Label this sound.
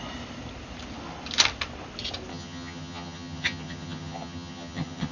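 saw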